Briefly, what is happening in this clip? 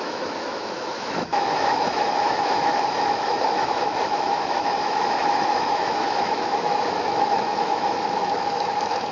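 Motorcycle riding at road speed: steady wind rush over the microphone mixed with engine and tyre noise, with a humming drone that comes and goes.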